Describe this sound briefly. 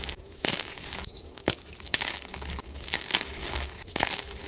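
Blocks of dyed gym chalk crushed and squeezed between the fingers, crunching and crumbling with rapid dry crackles and snaps, played back sped up.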